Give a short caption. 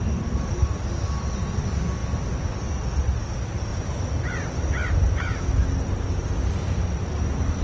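A bird calling outdoors.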